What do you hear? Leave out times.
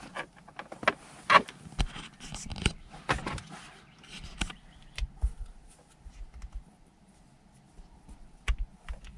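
Small clicks, taps and rattles of a USB cable being handled and its plug pushed into a car's console USB port.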